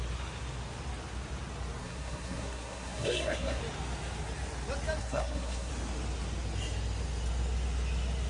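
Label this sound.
car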